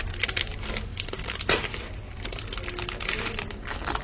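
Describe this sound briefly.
Foil-lined plastic candy wrappers crinkling as hands handle and tear them open.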